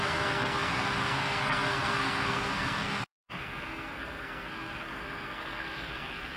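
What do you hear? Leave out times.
Claas Jaguar 860 self-propelled forage harvester chopping maize and blowing it into a trailer, with tractors running alongside: a steady machinery drone with a constant hum.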